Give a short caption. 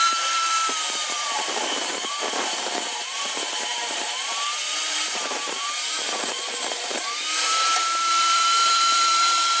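Table saw ripping the groove edge off a red oak flooring board. The blade's steady whine sags in pitch each time it bites into the wood and recovers between feeds.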